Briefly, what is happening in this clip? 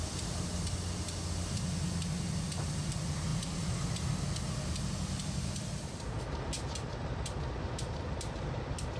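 Diesel freight locomotives idling, a steady engine rumble under a loud hiss.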